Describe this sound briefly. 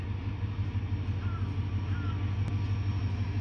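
Diesel locomotive hauling a passenger train out of a station, its engine a steady low pulsing drone that grows louder as it comes past.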